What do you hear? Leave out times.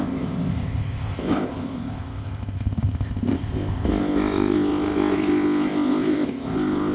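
Honda motocross bike's engine ridden hard on a dirt track, its pitch climbing and dropping again and again as the throttle is opened and chopped, heard close up from a helmet camera with wind and track noise.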